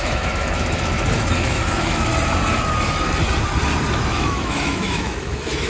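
Small compactor garbage truck's diesel engine running as it drives slowly past, a steady low rumble. A faint thin tone wavers and drifts slowly lower until about four and a half seconds in.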